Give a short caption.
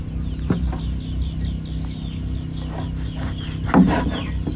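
Chickens calling: many short, falling cheeps all through, with scattered sharp knocks.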